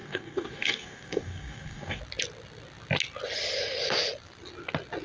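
Close-miked eating sounds: fingers squishing and mixing cooked rice with curry, with several sharp wet mouth clicks and a longer wet squelch about three and a half seconds in as a handful goes into the mouth.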